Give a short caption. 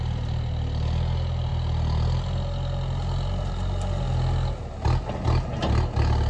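Farm tractor engine running under load as its front blade pushes soil.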